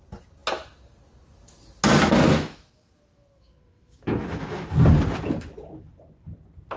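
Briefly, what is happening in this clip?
Plastic top control-panel housing of a Panasonic top-loading washing machine being unclipped and lifted off.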